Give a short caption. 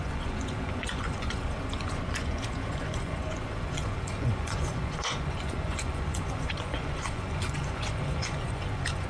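Close-miked chewing and wet mouth clicks of two people eating grilled street food.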